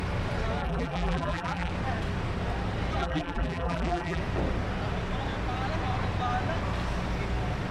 Soundscapes > Other
250801 192132 PH Ferry boat loading then leaving
Ferryboat loading, then leaving. I made this recording in the harbour of Calapan city (Oriental Mindoro, Philippines), from the deck of a ferryboat. One can hear the vehicles (cars, motorcycles and trucks) loading the ship while people are talking and shouting on the pier. When finished, the gates of the ship are activated (at #9:59) and closed, while the horn can be heard at #10:17 I really like this last part ! ;-) Recorded in August 2025 with a Zoom H5studio (built-in XY microphones). Fade in/out applied in Audacity.
harbour, motorcycles, squeak, vehicles, boom, Philippines, ferry, machinery, pier, load, heavy, noisy, port, engine, ship, field-recording, squeaking, loud, machine, Calapan-city, ferryboat, cars, voices, trucks, loading, atmosphere, bang, noise, boat, siren